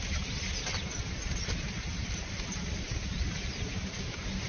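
Outdoor ambience: an unsteady low rumble with a faint hiss above it, and a couple of faint clicks about a second and nearly two seconds in.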